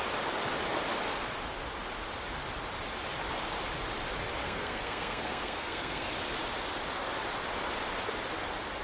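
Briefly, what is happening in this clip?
Sea waves and wind: a steady rush of surf that swells louder now and then.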